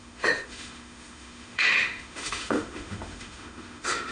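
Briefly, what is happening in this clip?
Metal clanks, clinks and knocks as a wire wheel's knock-off spinner is unscrewed and the wheel is worked off its splined hub. A few separate clanks.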